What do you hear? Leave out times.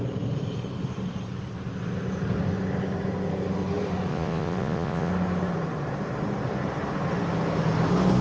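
A motor vehicle passing on a road.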